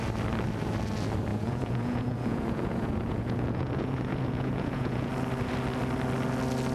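DJI Phantom 2 quadcopter's motors and propellers humming steadily in flight, heard close up from the camera carried under it, with wind noise on the microphone. The pitch steps slightly up and down a couple of times.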